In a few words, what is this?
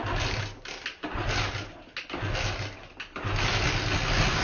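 motorcycle engine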